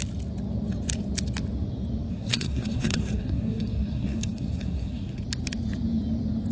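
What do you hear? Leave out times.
Groundhog chewing peanuts: scattered sharp crunching clicks.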